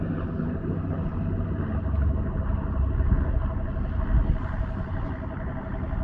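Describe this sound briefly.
A boat motor humming steadily with a faint pulsing whine, under a low rumble of wind on the microphone.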